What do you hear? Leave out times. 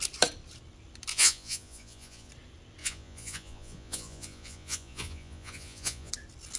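Scissors snipping paper, a string of short irregular cuts made while trimming the paper around the rim of a round cheese mould, a few of them louder than the rest.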